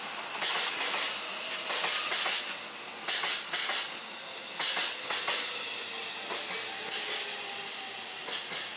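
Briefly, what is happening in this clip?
Train passing close by.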